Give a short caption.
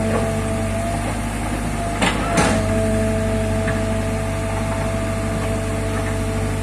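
Mini crawler excavator working.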